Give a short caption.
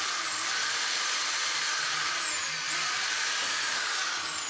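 Power drill running as a small bit bores a pilot hole through a thin aluminum PC case panel.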